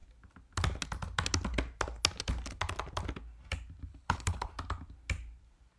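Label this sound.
computer keyboard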